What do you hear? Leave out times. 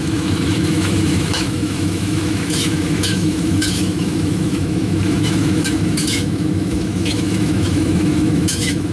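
Lettuce sizzling as it is stir-fried in a stainless steel wok, with a metal spatula scraping and clicking against the wok again and again.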